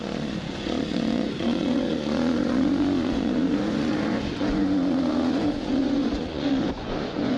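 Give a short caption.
Dirt bike engine running on a tight trail, its pitch rising and falling with the throttle, dipping briefly a few times. Brief knocks come through now and then.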